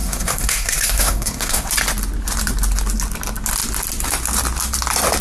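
Plastic shrink-wrap film being peeled and pulled off a CD jewel case: a continuous, irregular crinkling and crackling that gets louder and denser near the end.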